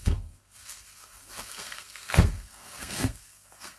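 A few scattered soft thumps and knocks in a small room, the loudest about two seconds in.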